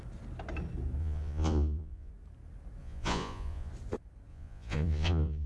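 Several separate metal clunks and knocks from hitching equipment at the back of a tractor, over the low steady hum of the tractor's engine idling.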